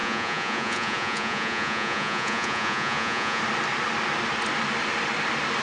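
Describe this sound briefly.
Steam locomotive venting a large volume of steam, a loud steady hiss that does not let up.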